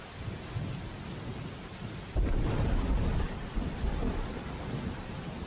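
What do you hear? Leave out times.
Steady rain with rolling thunder.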